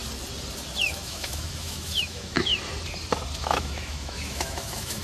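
Dry grass nesting material rustling as a hand feels through a woven bamboo basket nest, with a couple of light knocks. A few short, high, falling bird chirps sound around the middle.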